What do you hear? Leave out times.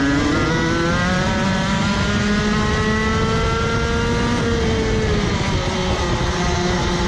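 Onboard sound of a Rotax Max Evo 125 cc two-stroke kart engine at full throttle.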